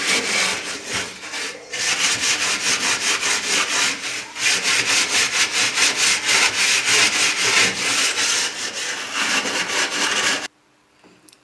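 Hand scrubbing the metal floor of a small countertop electric oven: quick back-and-forth rubbing strokes, several a second, that stop suddenly about ten and a half seconds in.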